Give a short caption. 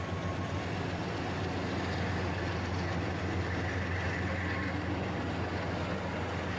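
Amtrak Superliner bi-level passenger cars rolling past with a steady rumble of wheels on rail.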